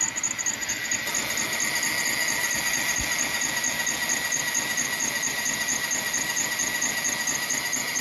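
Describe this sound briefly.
Line boring machine turning its boring bar while a new cutting tool takes an intermittent cut through a pin hole in a steel excavator bracket: a steady high whine with a fast, even pulsing.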